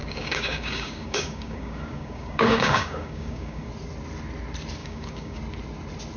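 Light metallic clicks of a pump oil can being worked to oil a piston, three of them about a second apart, then a louder metallic clatter about two and a half seconds in as it is handled; after that only faint handling.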